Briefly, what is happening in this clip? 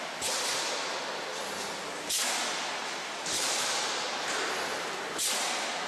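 Radiator panel end seam welding machine at work.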